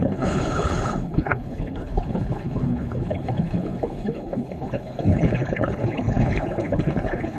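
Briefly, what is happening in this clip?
Scuba diver breathing through a regulator underwater.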